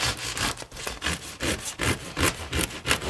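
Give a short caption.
A knife sawing through a freshly baked whole-grain rye and wheat loaf on a plastic cutting board.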